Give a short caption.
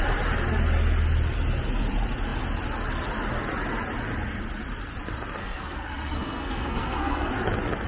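Road traffic passing on a wet city street.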